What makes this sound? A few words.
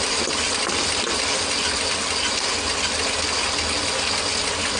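handling clicks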